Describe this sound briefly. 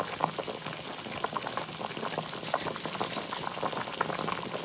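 Hot pot broth boiling hard in a large steel pot: a steady, dense crackle of bubbling.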